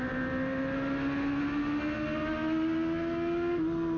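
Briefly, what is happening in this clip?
Stock car engine heard from inside the cockpit under race load, running loud and steady.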